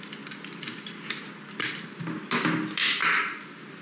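A few short, sharp plastic clicks and taps as a RAM stick is pressed back into a desktop motherboard's memory slot. The loudest comes near the end.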